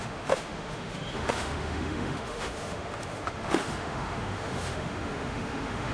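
Busy market ambience: a vehicle engine running steadily under a background hubbub, with a few sharp knocks and clatters.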